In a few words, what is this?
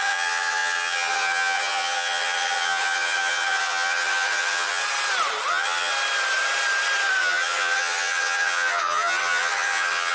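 chainsaw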